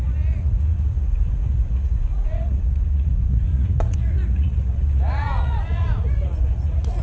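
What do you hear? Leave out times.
Scattered shouts and calls from players and coaches across a baseball field.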